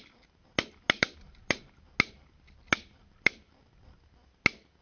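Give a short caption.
Volley of about ten shotgun shots from several waterfowl hunters firing together.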